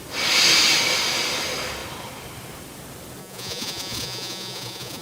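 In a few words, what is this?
breathing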